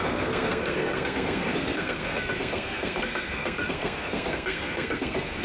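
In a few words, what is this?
passenger train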